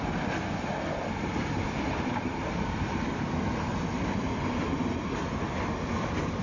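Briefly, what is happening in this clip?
Steam locomotive 35028 'Clan Line', a three-cylinder Bulleid Merchant Navy class Pacific, moving off slowly with steam hissing from its open cylinder drain cocks. Its wheels and the following coaches roll and clack over the rail joints.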